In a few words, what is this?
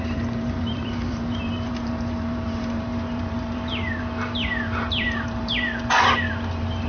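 knocks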